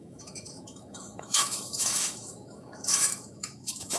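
Handling noise as the phone is moved around: one sharp knock about one and a half seconds in, followed by two brief rustles.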